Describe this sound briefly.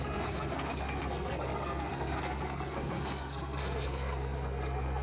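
Komatsu D31P crawler bulldozer working: its diesel engine runs steadily under load while the steel tracks clank, with a few short squeals from the tracks.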